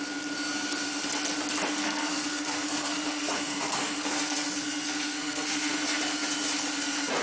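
Two-burner rice husk gas stove running with both burners lit: a steady hum with a constant low tone over a hiss, broken by scattered crackles and a sharper knock near the end.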